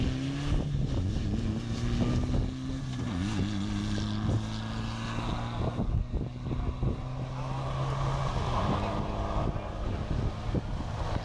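Rally car engine running hard on a gravel stage as the car pulls away: the note climbs, wavers briefly about two and a half seconds in, holds, then drops about seven and a half seconds in. Wind buffets the microphone.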